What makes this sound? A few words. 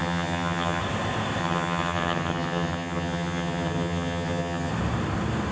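ferry engine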